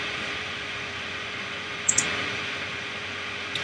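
Steady background hiss of the recording with a faint steady hum under it, broken by a couple of faint short clicks about two seconds in and again near the end.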